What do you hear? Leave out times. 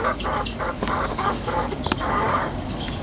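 Brooding hen clucking with her chicks peeping under her.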